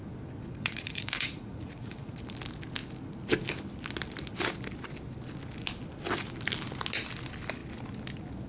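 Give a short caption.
Thick white-glue slime with marshmallow foam beads and pom-poms being stretched, squished and folded by hand, giving scattered sticky air-bubble pops and crackles.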